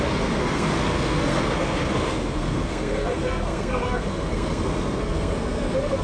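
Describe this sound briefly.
Propeller engine of a small jump plane in flight and wind rushing through its open door, a loud, steady noise.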